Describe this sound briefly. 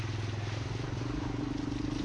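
Off-road motorcycle engine running under the rider.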